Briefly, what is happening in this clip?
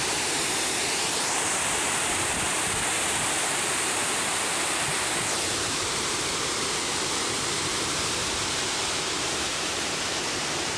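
Water spilling over Bloede Dam, a low concrete river dam, making a loud, steady rush.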